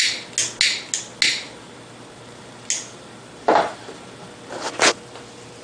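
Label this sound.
handling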